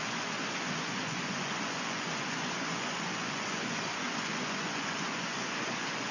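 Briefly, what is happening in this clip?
Steady, even rain, a dense hiss of falling rain with no change in strength.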